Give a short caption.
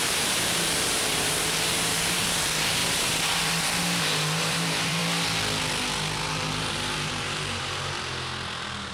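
Pulling truck's engine blipped in three or four short revs.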